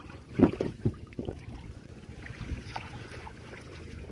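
Water splashing and sloshing as a fine-mesh net full of river prawns is handled, with one louder splash about half a second in and a few smaller ones after, over a steady low rumble.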